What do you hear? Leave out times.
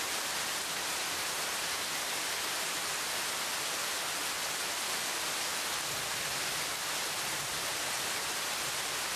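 Steady heavy rain falling on forest foliage, an even hiss with no pauses.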